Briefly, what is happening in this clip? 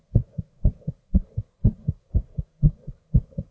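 A man's heartbeat, recorded close up: a steady, even train of low, dull beats.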